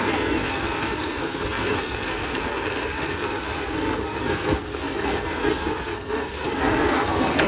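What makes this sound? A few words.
brazing torch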